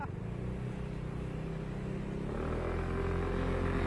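Motor scooter engine running as the scooter rides along the road. About two and a half seconds in, the engine note rises and gets louder as it picks up speed.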